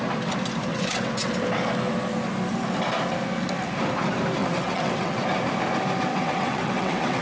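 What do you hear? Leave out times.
Engine of a small paver-laying machine with a Probst clamp running steadily as it drives.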